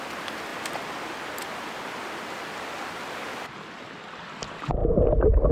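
Clear mountain stream running steadily. About four and a half seconds in, the microphone goes under the water and the sound turns to a loud, muffled underwater rumble.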